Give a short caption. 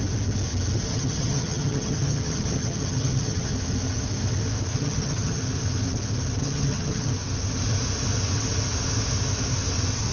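Foundry furnace burner and blower running with a steady low roar just after the furnace has been lit.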